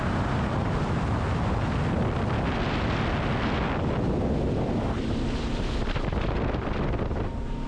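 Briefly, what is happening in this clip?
Outboard-powered boat running at speed.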